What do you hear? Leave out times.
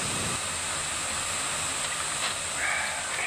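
Plastic fizzy-drink bottle's screw cap twisted open.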